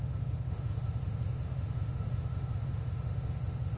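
Vehicle engine idling steadily, a low rumble with a fast even pulse and a faint whine above it.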